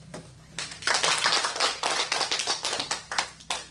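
Audience applauding, starting about a second in and thinning out to a few last claps near the end.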